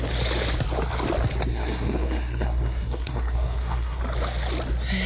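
Wading through shin-deep floodwater in rubber boots, the water sloshing and splashing irregularly with each step.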